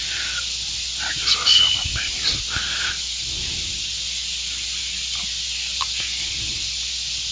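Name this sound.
voice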